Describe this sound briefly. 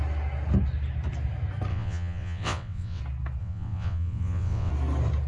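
A wooden 2x4 rafter knocking against the timber frame, several separate sharp knocks as it is set in place, over a steady low rumble.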